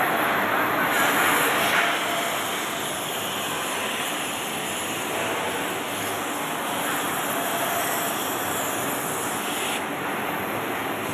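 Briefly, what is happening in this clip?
Oxy-fuel gas cutting torch hissing steadily as its cutting jet burns through a thick iron billet, blowing out molten slag and sparks.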